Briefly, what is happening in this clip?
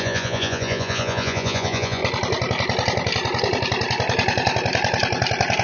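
A small engine running steadily, its pitch drifting slowly up and down.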